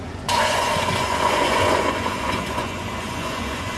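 Handheld electric milk frother running in milk in a stainless steel pitcher: a steady whir with a frothing hiss that starts suddenly about half a second in.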